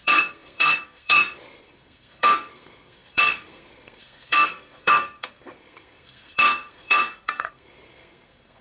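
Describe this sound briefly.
Hand hammer striking a glowing-hot piece of steel sucker rod on the anvil, forging the shank of a hardy. About a dozen blows come in irregular groups of two or three, each with a short bright ring from the anvil.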